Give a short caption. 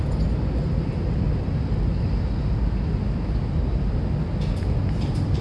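Steady low outdoor rumble, like wind on the microphone or distant city traffic.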